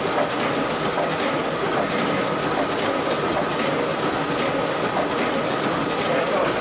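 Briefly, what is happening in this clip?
RISO 9050 production printer with high capacity feeder and finisher running a long duplex print job: a steady mechanical running noise with a constant high whine and repeated light clicks of sheets feeding through.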